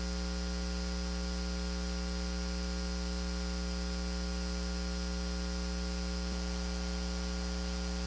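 Steady electrical mains hum with a layer of hiss, unchanging throughout, with no other sound.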